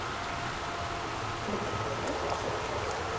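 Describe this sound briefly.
Steady rush of water in an eel-farm tank over a faint steady machine hum, with a few short splashes as the eels churn around the feed.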